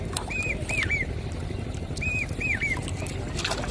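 High chirping calls in groups of three quick arched notes, repeating about every two seconds over a steady low rumble. Near the end comes a short burst of splashing as the line pole is pulled through the water.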